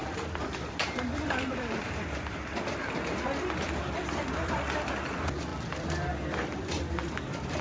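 Background chatter of shoppers in a busy store over a low steady hum, with a sharp click about half a second in and another near the end.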